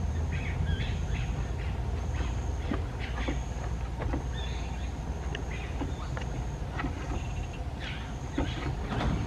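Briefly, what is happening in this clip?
A steady high-pitched insect trill that pulses evenly.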